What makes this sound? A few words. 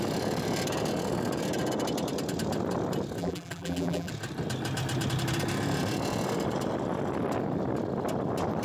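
motorcycle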